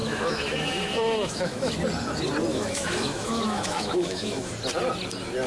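A single short bleat of a sheep or goat about half a second in, over village street ambience of distant, indistinct voices.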